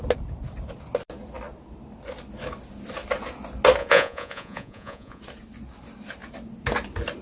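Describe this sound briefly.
Hard plastic parts of a Dyson V6 cordless vacuum being handled and fitted together: irregular clicks, knocks and light rattles, with several sharper snaps as pieces seat.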